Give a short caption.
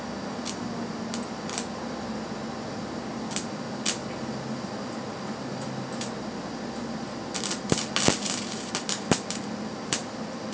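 Wire-feed welder arc crackling and popping in irregular bursts over a steady hum.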